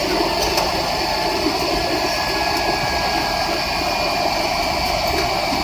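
Steady cabin noise of an airliner climbing after takeoff: jet engines and rushing air heard from inside the cabin, with a faint high whine.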